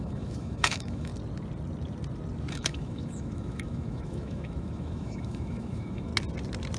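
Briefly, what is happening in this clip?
A few sharp clicks and fainter ticks of freshwater snail shells knocking together as they are picked up off a pile and dropped into a plastic bag, over a steady low rumble.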